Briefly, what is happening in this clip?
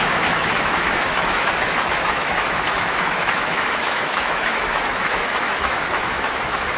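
Concert-hall audience applauding.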